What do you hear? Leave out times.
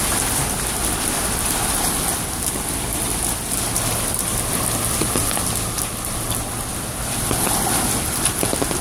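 Heavy rain falling in a steady hiss, with occasional sharp taps close by.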